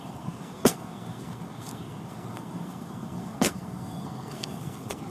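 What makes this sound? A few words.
knocks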